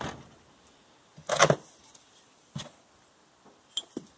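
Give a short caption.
Metal tools clinking and rattling as they are handled on a workbench.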